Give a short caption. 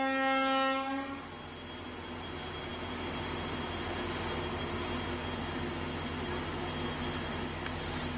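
Diesel locomotive running with a steady low engine drone, over which a faint high whine rises and falls.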